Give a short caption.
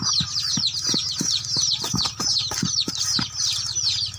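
A perforated steel ladle stirs dry ragi flour and grated coconut in a steel plate, making irregular light clinks and scrapes against the metal. Behind it, birds chirp continuously in quick, high, falling notes.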